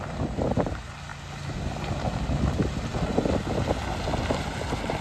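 2009 Ford F-350 pickup driving slowly over gravel: the engine runs steadily under the crunch and crackle of its tyres on the loose gravel. Wind buffets the microphone.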